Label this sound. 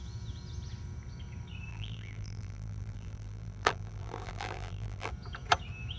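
metal tools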